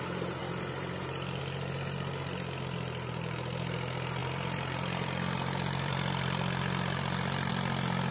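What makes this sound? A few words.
tractor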